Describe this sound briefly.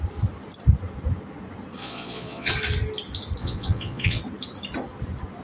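Panch phoron seeds sizzling and crackling in hot mustard oil in a steel wok, with a few dull knocks.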